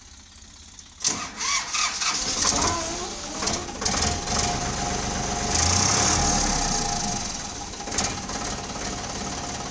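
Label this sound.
tractor engine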